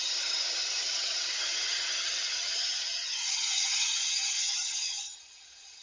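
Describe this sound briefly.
Small handheld hot-air dryer (craft heat tool) blowing to dry acrylic paint on a gel-plate print.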